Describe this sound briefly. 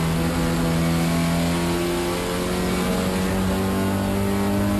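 Spec Miata's four-cylinder engine running hard on track, its note climbing steadily under throttle.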